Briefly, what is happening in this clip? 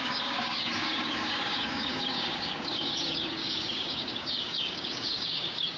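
Dawn chorus of many songbirds, with dense, overlapping chirping and twittering that carries on without a break.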